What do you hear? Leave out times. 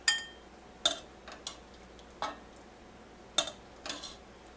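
Metal utensil clinking and scraping against a stainless steel pot as cooked black-eyed peas are dished into a bowl, with the pot's glass lid handled and set back on. Sharp separate clinks come irregularly, some in quick clusters of two or three.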